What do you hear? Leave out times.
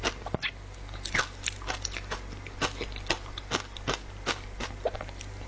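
Crunching and biting through frozen matcha ice, picked up close on a clip-on microphone.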